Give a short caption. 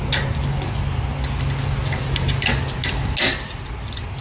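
A wrench loosening the cable anchor bolt on a bicycle's SunTour brake caliper: a few scattered metal clicks and taps.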